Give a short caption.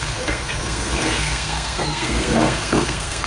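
Chicken pieces sizzling in oil in a nonstick wok while a wooden spatula stirs them, knocking and scraping against the pan at irregular moments. A steady low hum runs underneath.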